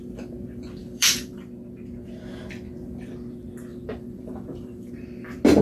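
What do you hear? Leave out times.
Two people drinking from soda cans.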